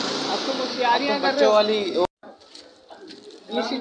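Indistinct talking voices that cut off suddenly a little over halfway through. A faint hush follows, and voices start again near the end.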